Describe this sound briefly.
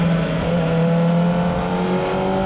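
Sport motorcycle engine heard onboard while riding on a track.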